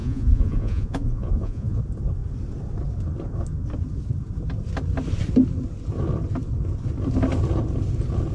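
A low steady rumble inside an ice-fishing shelter, with scattered small clicks and knocks and one sharp knock a little before five and a half seconds in.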